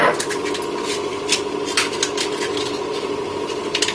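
A single sharp knock of something set down or handled on a hard countertop, followed by a few faint clicks and rustles of handling over a low steady hum.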